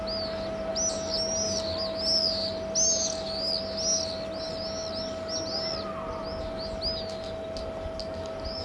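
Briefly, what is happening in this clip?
Small birds chirping, a long run of short calls that rise and fall in pitch, over a faint steady hum.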